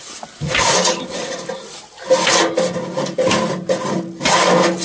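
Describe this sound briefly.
Hands scraping and rustling dry straw and chaff along a wooden feed trough, in a run of short, irregular strokes.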